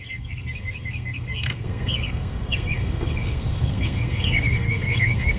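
Outdoor ambience: small birds chirping repeatedly over a steady low rumble.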